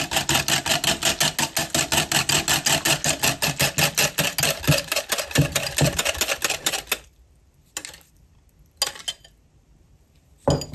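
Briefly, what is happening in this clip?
Metal wire whisk beating a runny egg-and-milk batter in a glass bowl. A short loud burst of vigorous strokes comes first.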